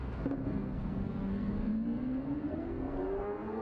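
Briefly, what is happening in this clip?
Supercar engine revving and accelerating, its pitch climbing and falling several times, with a few sharp cracks at the top of some of the rises. It ends in a rushing noise with no clear pitch.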